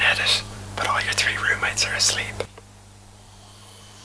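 A man whispering over a steady low hum. Both stop suddenly about two and a half seconds in, leaving quiet room tone.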